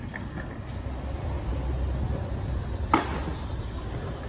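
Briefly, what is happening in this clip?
Skateboards on concrete: a steady low rumble of rolling wheels.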